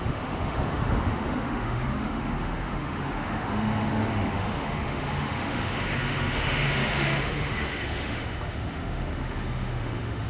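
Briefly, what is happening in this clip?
Urban road traffic: cars passing along a two-lane street.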